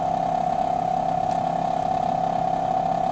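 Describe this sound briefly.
A steady mechanical hum.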